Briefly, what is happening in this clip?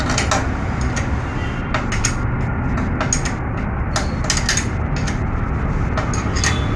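Metal spanner clicking against a bolt and the steel frame at the base of a portable generator as the bolt is turned.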